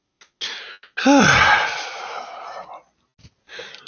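A man's sigh: a short voiced groan falling in pitch that trails off into a breathy exhale lasting under two seconds, after a faint intake of breath.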